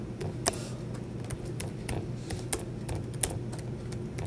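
Computer keyboard typing: irregular quick key clicks, several a second, over a steady low hum.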